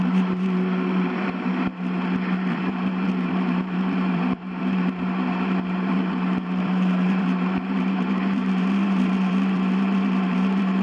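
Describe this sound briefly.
Radio-controlled boat's electric motor and propeller running at a steady speed, a steady hum with overtones.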